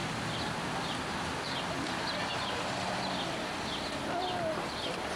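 Small birds chirping, short high falling notes about twice a second, over a steady background hiss.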